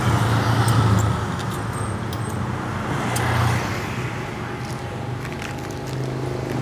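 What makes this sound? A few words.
road traffic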